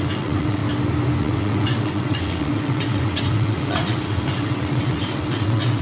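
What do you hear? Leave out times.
Metal spatulas clicking and scraping on a steel flat-top griddle as sliced onion and pepper sizzle, over a steady low hum.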